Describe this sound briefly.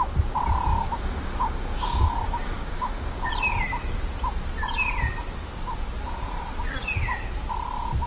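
Evening calls of night animals.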